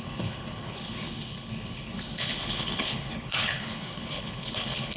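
Low steady background hum with a few short, faint clicks: one near the start and two sharper ones about three seconds in.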